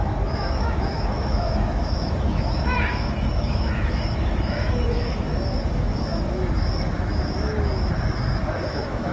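An insect chirping steadily, a high, even pulse repeating about three times a second.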